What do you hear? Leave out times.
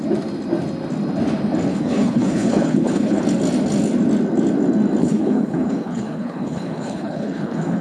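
Tram running along the track, heard from on board.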